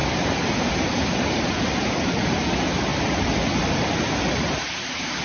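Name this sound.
river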